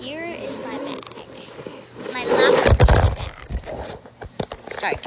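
A child's wordless voice with a rising and falling pitch, then a loud rustling thump about two and a half seconds in: handling noise as the phone recording it is moved, followed by a few light clicks.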